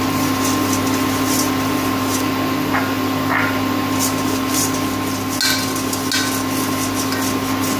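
Stainless steel kitchenware knocking lightly: a few faint clinks, then two sharp metal-on-metal clinks about five and a half seconds in, over a steady low hum.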